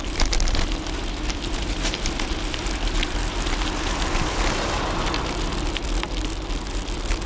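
Riding noise of a Gary Fisher Tassajara mountain bike, picked up by a camera taped to the handlebars: tyres rolling on rough, gravelly asphalt as a steady rushing hiss, with frequent small clicks and rattles from the mount and a low wind rumble.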